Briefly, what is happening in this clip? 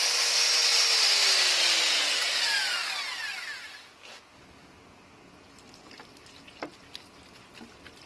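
Handheld electric paddle mixer running in a bucket of sand and Portland cement, its motor whine wavering up and down in pitch as the paddle works through the mix.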